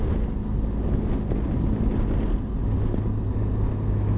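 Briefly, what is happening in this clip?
Benelli TRK adventure motorcycle's engine running while riding at a steady pace.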